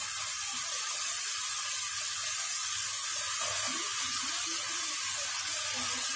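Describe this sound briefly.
Low, steady sizzle of julienned carrots and onions simmering in butter and a little water in a frying pan, with a few faint soft knocks as shredded napa cabbage goes in.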